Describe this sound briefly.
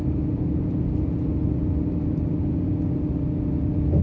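Steady road rumble and engine drone of a vehicle at expressway speed, heard from inside the cabin, with a constant droning hum.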